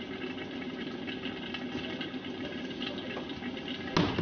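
Brown liquid pouring steadily from a glass bottle into a swing-top glass bottle. About four seconds in, a single sharp click as a swing-top bottle's wire clamp cap is snapped shut.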